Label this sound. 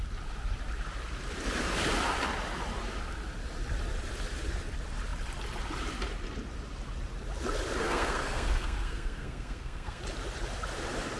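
waves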